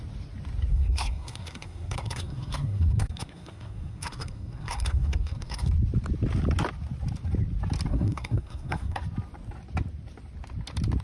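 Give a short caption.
Plastic toy sniper rifle being handled and put together: irregular clicks, taps and rattles of hard plastic parts, with a few dull thuds.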